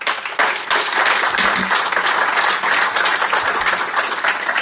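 Audience applauding at the end of a talk, a dense, steady clapping that breaks out all at once.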